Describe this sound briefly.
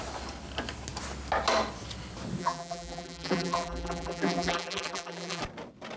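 Irregular metallic clicks and clanks from an electric stair-climbing hand truck being handled by hand, with a few sharper knocks among them.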